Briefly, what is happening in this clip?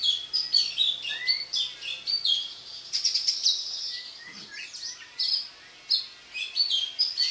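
Caged green leafbirds (cucak hijau) singing: rapid, varied chirps and whistles in long phrases.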